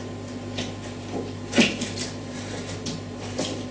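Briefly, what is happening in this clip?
Saw chain and guide bar of a cordless chainsaw handled while the chain is fitted onto the bar and sprocket: irregular light metallic clicks and clacks of chain links and bar.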